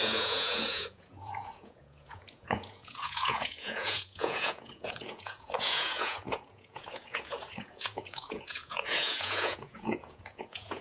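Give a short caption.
Close-miked eating sounds: crunchy bites and chewing.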